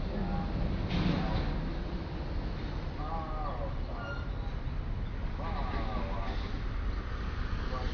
仙洞里, Zhongshan District, Keelung City - by the road
Traffic Sound, by the road, Vendors broadcast audio, Container transport zone
Keelung City, Taiwan, 2 August 2016